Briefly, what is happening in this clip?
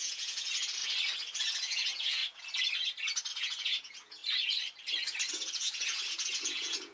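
Budgerigars chirping and chattering without a break, a dense run of high chirps and squawks.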